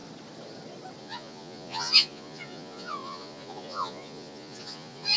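Chickens clucking: a few short sharp calls, the loudest about two seconds in and again about five seconds in, over a steady faint background.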